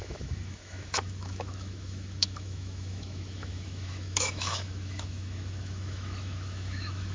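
A steady low hum with a few scattered light clicks and taps, a cluster of them about four seconds in, from a metal ladle and spoon against the pan and an enamel plate while food is served.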